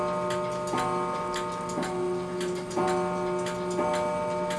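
A clock ticking steadily, a few ticks a second, over a set of steady ringing tones that renew about once a second.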